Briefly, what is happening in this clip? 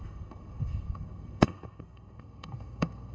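Sharp knocks and clicks of a phone being handled and set down on a hard countertop.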